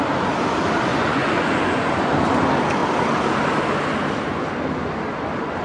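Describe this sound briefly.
Steady rushing road-traffic noise.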